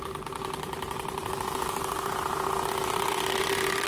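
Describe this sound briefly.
Turbospoke bicycle exhaust, its plastic cards flicked by the wheel spokes, giving a steady rattling buzz as the bicycle is ridden.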